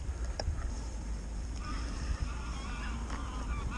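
Geese honking, a run of repeated calls starting about two seconds in. A single sharp click comes about half a second in.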